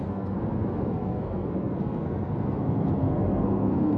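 In-cabin sound of a Mitsubishi Outlander PHEV's 2.4-litre four-cylinder petrol engine running under acceleration in Power drive mode, over tyre and road noise. The steady low drone grows a little louder near the end as the engine revs rise.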